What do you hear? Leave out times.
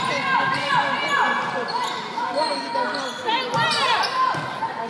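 Sounds of a basketball game in an echoing gym: the ball bouncing on the hardwood, sneakers squeaking, and players and spectators calling out.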